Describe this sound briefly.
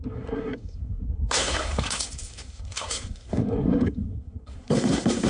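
A string of separate smashes and splats as containers are dropped onto stone paving and burst, with glass breaking.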